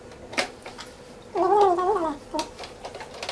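A few sharp plastic clicks from filter cartridges and fittings being handled, then a short wavering cry about one and a half seconds in, the loudest sound.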